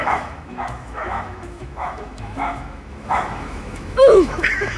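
A dog barking repeatedly, short barks about every half second, with a louder, falling cry about four seconds in.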